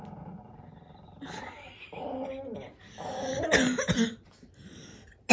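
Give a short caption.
Small dog grumbling and growling in play while it wriggles on its back.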